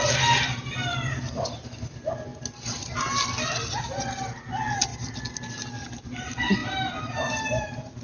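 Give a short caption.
Chickens clucking and calling faintly.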